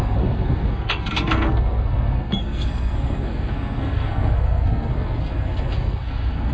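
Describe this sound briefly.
The boat's Detroit 60 Series diesel engine runs steadily at low revs, a low drone with wind buffeting the microphone.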